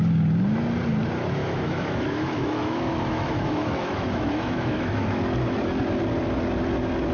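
Rock bouncer buggy's engine revving under load as it climbs a steep hill. The pitch rises about half a second in, then stays high and wavers up and down with the throttle.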